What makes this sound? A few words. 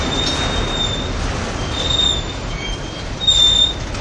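freight train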